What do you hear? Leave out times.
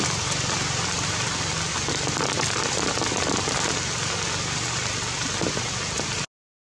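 Heavy rain falling steadily, a dense patter of countless drops.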